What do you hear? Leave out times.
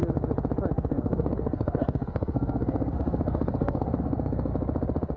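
Dirt bike engine running steadily at low speed on trail, its rapid, even firing pulses heard close to the rider.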